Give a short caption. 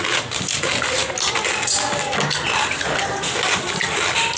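Tabasheer (bamboo silica) crystals crunching and clicking in quick, irregular snaps, as they are chewed and as fingers pick through the pile on a wooden table.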